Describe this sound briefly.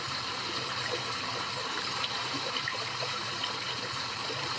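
Water gushing and bubbling steadily, with a scatter of small pops and ticks.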